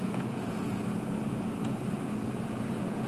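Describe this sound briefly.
Steady hum of running kitchen equipment, a constant low tone under a soft even noise, with a few faint clicks.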